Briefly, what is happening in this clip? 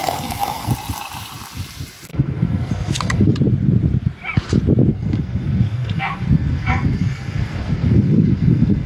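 Camp cooking sounds in several short cuts.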